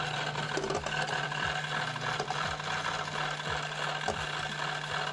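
Motorized spinning disc of a Beyblade Speedstorm Motor Strike stadium running with a steady low hum, while a spinning Beyblade top whirs and knocks against the plastic stadium every half second or so.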